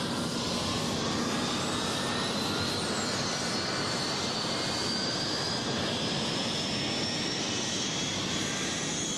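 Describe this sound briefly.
Super Étendard's jet engine running up to power.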